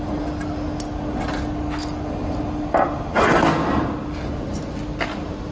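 Hydraulic stamping press with its pump running in a steady hum; a sharp metal clank about two and a half seconds in, followed by a brief rattle of metal on metal.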